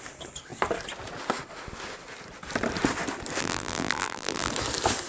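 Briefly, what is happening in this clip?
Cardboard box and foam packing rustling and scraping as a packed unit is pulled out of the box.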